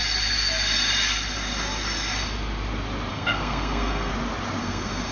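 InterCity 125 (HST) class 43 diesel power car and its coaches passing close along the platform: a steady low engine hum under wheel and rail noise.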